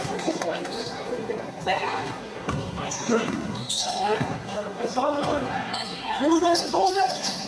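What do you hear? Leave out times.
A basketball bouncing on a hardwood gym floor during live play, with repeated sharp knocks, under voices calling out across the court throughout.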